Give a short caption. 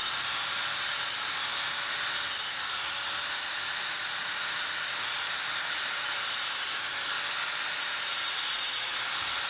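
Electric angle grinder with a cutting disc running continuously as it cuts into a block of sandstone. It makes a steady motor whine under a loud hiss of the disc in the stone.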